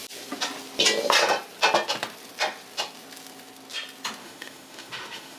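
Metal ladle scraping and knocking against a wok as egg fried rice is scooped out and pressed onto a plate, the loudest strokes in the first half, then lighter clinks, over a sizzle that dies away.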